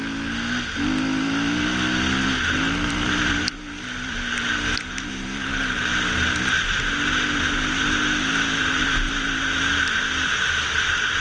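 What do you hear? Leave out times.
Dirt bike engine under throttle, its pitch rising and dipping.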